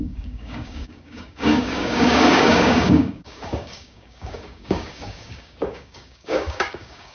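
Flat-pack furniture panels being handled: a board scraping against board for about a second and a half, then a few light wooden knocks.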